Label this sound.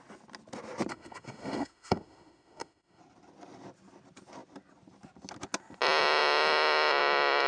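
cassette recorder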